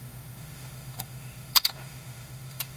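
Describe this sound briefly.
Hand tools and brake parts clinking and tapping, a dozen or so sharp metal knocks at uneven intervals, over a steady low hum.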